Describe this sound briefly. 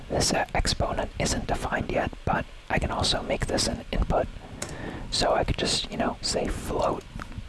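Whispered speech.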